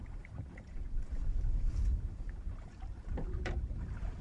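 Wind rumbling on the microphone aboard a small boat drifting on a swell, with light scattered ticks and one sharp knock about three and a half seconds in.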